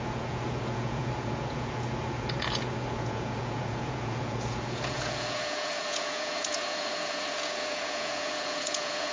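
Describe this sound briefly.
Bolts being started by hand into the engine casing: scattered faint metallic clicks.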